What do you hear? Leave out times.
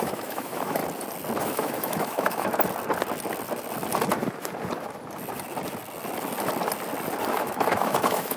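Mountain bike descending fast on rocky dirt singletrack, heard from a helmet-mounted GoPro: a continuous rushing noise with a dense, irregular clatter of tyres and bike over stones and bumps.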